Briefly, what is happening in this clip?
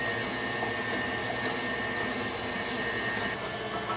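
Electric stand mixer motor starting up and running steadily with a thin high whine, beating a thick egg-yolk batter while dry flour mixture is added a little at a time.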